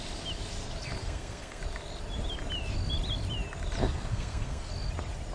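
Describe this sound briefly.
Horse hooves clopping on dirt, with several sharp knocks.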